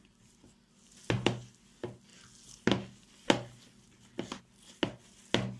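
Hands kneading soft poğaça dough in a plastic bowl: about eight irregular dull thumps as the dough is pressed and pushed against the bowl, starting about a second in.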